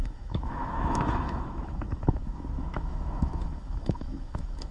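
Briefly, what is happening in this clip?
Scuba diver breathing underwater, heard through the camera housing.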